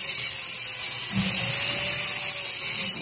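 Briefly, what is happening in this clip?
Steady machinery noise in a sheet-metal fabrication shop.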